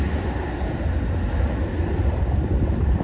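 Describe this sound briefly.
Jet airliner on final approach, a Delta Boeing 757 with gear down, passing low overhead. Its engine noise swells, sweeps down in pitch as it goes by, and leaves a heavy low rumble.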